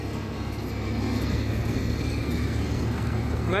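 Tractor engine running steadily under load, driving a tractor-mounted soil loader, with an even rush of loose soil pouring from the loader's chute into a steel trolley. A man's voice starts just before the end.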